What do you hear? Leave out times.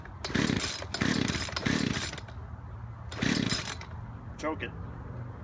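Two-stroke gas chainsaw being pull-started: about six quick pulls on the recoil starter, each a short loud rasp, without the engine catching, a saw they suspect is flooded.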